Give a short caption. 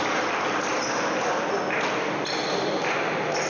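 Basketball shoes squeaking in short, high-pitched bursts on the hardwood court, over an echoing sports-hall din of voices and a ball being dribbled.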